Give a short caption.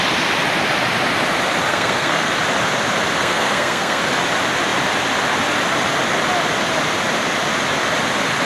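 Waterfall cascading over rocks: a steady rush of falling water.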